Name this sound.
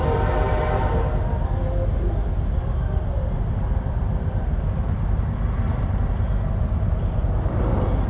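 motorcycle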